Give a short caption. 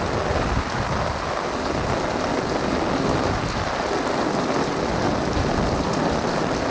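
Heavy rain pouring steadily onto a golf umbrella and the wet street, with thunder rumbling.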